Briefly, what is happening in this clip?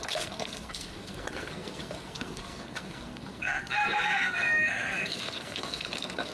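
Hands swishing cut data stalks in water in a steel bowl, with splashes and light clinks against the metal.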